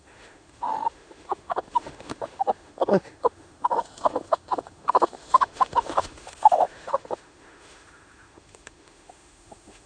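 Hens clucking: a quick run of short clucks beginning about half a second in and lasting some six seconds, then dwindling to a few soft clucks.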